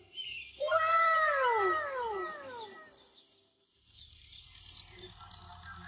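Several overlapping cat meows, each rising and then falling in pitch, starting about a second in and lasting around two seconds. From about four seconds in, the low steady hum of a small toy tractor's motor as it drives in.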